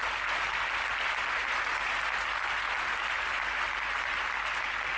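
Large seated audience applauding, a dense, steady patter of many hands clapping that eases slightly near the end.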